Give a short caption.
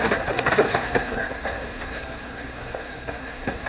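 Mikate (Congolese dough beignets) frying in hot oil.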